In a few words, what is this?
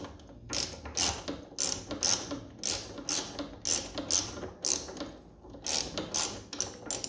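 ratchet wrench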